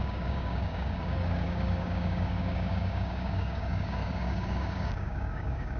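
Kubota DC-93 combine harvester's diesel engine running steadily at close range, a low even hum. A higher hiss over it cuts off about five seconds in.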